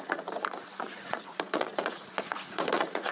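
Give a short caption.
A Bauer composite hockey stick handling a puck on a shooting pad: rapid clicking and tapping of the blade on puck and pad in two long runs.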